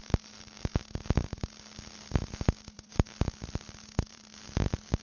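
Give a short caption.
Wire-feed welder arc crackling and hissing with irregular sharp pops as a bead is laid where a square seat bar meets a round tube.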